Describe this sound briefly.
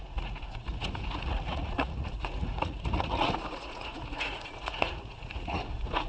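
Mountain bike rolling down a rocky, gravelly trail: the frame and parts rattle and tick over the stones while wind rumbles on the camera's microphone.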